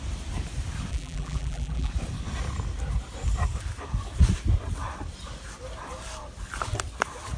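Dogs at play on grass: movement and faint dog sounds over a steady low rumble, with a few sharp clicks toward the end.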